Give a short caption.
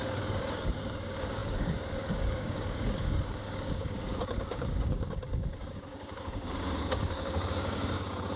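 Single-cylinder engine of a 2002 BMW F 650 GS Dakar motorcycle running steadily at low speed, heard from a phone mounted on the outside of the rider's helmet.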